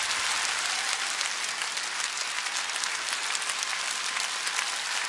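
Large arena audience applauding with dense, steady clapping.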